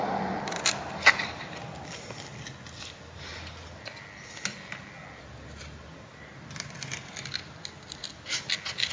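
Scissors cutting a sheet of soft thermal pad: a few separate snips, then a quicker run of small snips and clicks near the end.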